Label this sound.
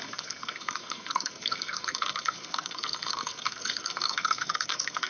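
spring water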